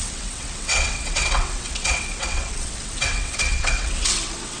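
Filleting knife clicking and scraping over a Dover sole's rib bones as the blade is worked along the fillet, a short sharp click about once a second.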